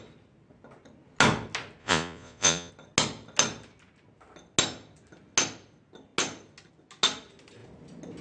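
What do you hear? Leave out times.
Hand hammer striking a steel chisel against a concrete ceiling slab, chipping off rough ridges and burrs to level the surface before plastering.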